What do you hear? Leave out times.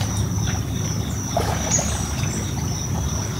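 Steady high-pitched pulsing chorus of insects.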